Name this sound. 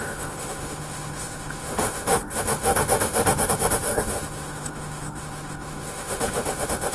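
pencil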